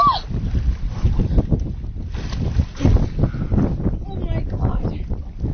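Wind rumbling on the microphone aboard a yacht under way, with snatches of voices. A brief rising-then-falling cry comes near the start.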